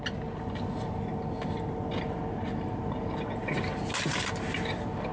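A person chewing a mouthful of a chicken and coleslaw tortilla wrap, with quiet mouth sounds and a few faint clicks over a faint steady hum. There is a short, louder noise about four and a half seconds in.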